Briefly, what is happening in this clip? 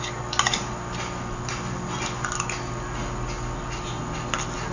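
Metal spoon and fork clinking and scraping on a ceramic plate while eating, with sharp irregular clicks.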